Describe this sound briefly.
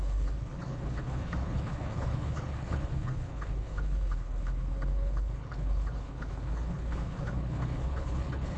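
Semi truck's engine and road noise heard inside the cab while driving, a steady low rumble.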